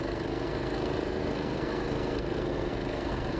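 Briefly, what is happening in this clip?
Go-kart engine running hard under way, heard from on board, over a steady rush of noise.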